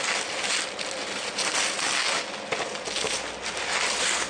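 Plastic bubble wrap crinkling and rustling as it is unwrapped by hand from around a box, with irregular sharp crackles.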